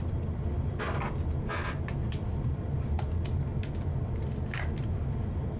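Plastic and card stock rustling and scraping as an autographed trading card is slid into a clear rigid plastic holder, with short scrapes about one second, two seconds and nearly five seconds in, and a few faint clicks.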